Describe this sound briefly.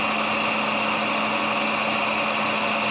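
TOS FA3V milling machine running, its spindle driving a small end mill taking light cuts in steel flat bar. The sound is a steady hum with a high whine over it.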